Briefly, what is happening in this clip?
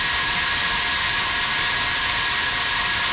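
Steady white-noise hiss, like static, with a few faint steady high tones under it.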